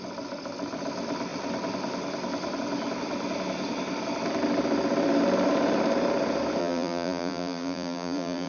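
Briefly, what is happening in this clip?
Small Stuart model steam engines running steadily on live steam: a fast, even beat from the cylinders and exhaust, with a thin high whine alongside.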